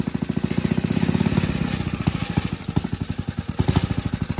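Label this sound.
small engine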